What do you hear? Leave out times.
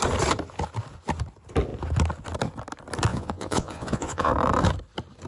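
Packaging of a model airliner being opened by hand: a cardboard box, a plastic bag and a clear plastic tray crinkling and rustling.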